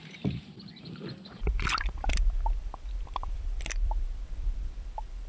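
Water splashing and gurgling as a largemouth bass is lowered into the lake for release, heard through a camera dipped underwater. About one and a half seconds in come a few sharp splashes, then a muffled deep rumble with scattered clicks.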